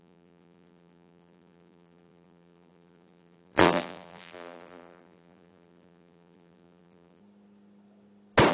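Two shots from an AR-15 rifle in .223, about five seconds apart, each a sharp crack trailing off with an echo under a second later.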